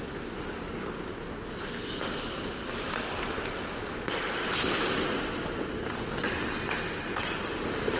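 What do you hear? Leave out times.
Ice hockey play on a rink: a steady scraping din of skates on ice, broken by a dozen or so sharp clacks of hockey sticks and pucks striking.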